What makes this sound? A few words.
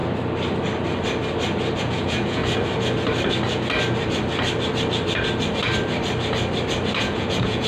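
hand saw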